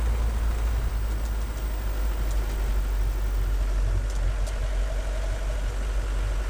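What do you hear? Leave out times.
The diesel engine of a 1977 Mercedes 206D van running steadily on the move, heard from inside the cab as a loud, even, low drone.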